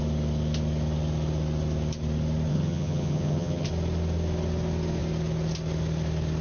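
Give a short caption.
Boat engine running steadily with a low drone.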